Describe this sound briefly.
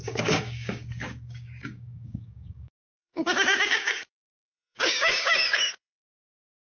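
A young kitten meowing loudly and shrilly in four bursts.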